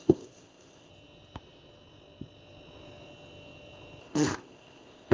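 Steady electrical hum, with a sharp click about half a second in, two faint ticks, and two louder short noises near the end.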